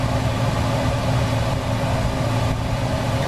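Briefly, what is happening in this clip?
Portable fan running with a steady hum.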